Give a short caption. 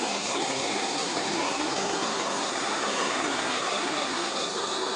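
Handheld kitchen torch burning with a steady rushing hiss as its blue flame sears the skin of seasoned chicken thighs.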